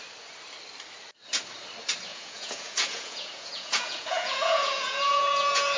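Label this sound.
hoe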